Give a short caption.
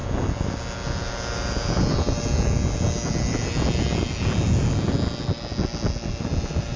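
Old two-stroke moped engine running at road speed, heard under heavy wind buffeting on the microphone.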